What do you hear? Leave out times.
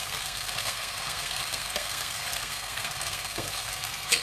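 Marinated boneless chicken pieces sizzling in hot oil in a non-stick kadhai, a steady hiss on low-medium flame.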